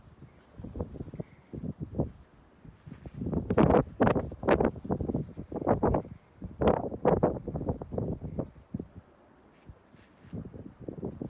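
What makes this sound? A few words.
ceiling fan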